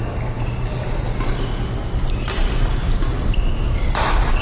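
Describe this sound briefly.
Badminton rally: short high squeaks of court shoes on the hall floor and sharp racket strikes on the shuttlecock.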